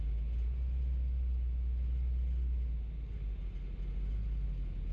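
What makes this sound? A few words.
engine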